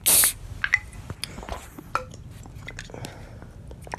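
An aluminium Baja Blast soda can handled close to the microphone: a short hiss-like rustle just after the start, then two sharp clicks a little under a second in, followed by scattered light taps.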